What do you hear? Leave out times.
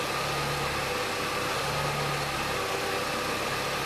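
Audi 1.8 TFSI (CJEB) turbocharged four-cylinder petrol engine running steadily, just after a new timing chain kit and iridium spark plugs.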